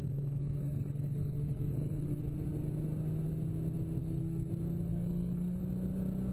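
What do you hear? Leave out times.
A 2011 Nissan GT-R's twin-turbo V6 heard from inside the cabin, cruising at moderate speed, with tyre and road noise.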